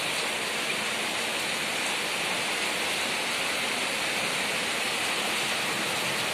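Steady, even hiss with no distinct knocks or events, like rain or constant background noise.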